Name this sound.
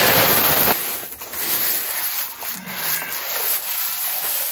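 gravel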